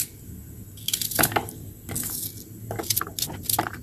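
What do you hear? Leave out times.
White onion being broken into pieces and dropped into the clear plastic bowl of a hand-pull vegetable chopper: irregular crackles, tearing of layers and light knocks on the plastic, in small clusters.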